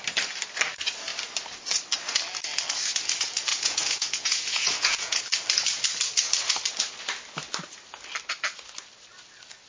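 A small dog's claws clicking fast and unevenly on a hard floor as it scurries about, the clicks thinning out near the end.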